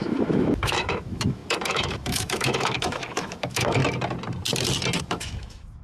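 Bamboo garden stakes being snipped with hand pruners and clacking together: a run of sharp clicks and knocks for about five seconds, which dies away near the end.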